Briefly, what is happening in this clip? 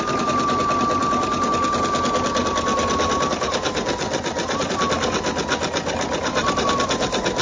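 Computerized embroidery machine stitching a design, the needle running in fast, even strokes over a steady motor whine that shifts a little in pitch now and then.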